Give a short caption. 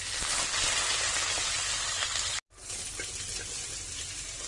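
Food frying and sizzling in hot oil in a metal wok while a metal spatula stirs and scrapes it, with sharp clinks as the spatula hits the pan.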